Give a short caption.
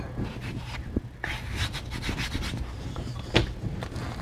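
Silicone spatula scraping sticky bread dough out of a stainless steel mixing bowl.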